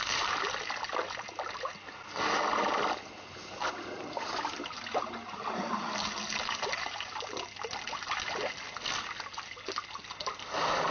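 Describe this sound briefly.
Elephant drinking at the water's edge.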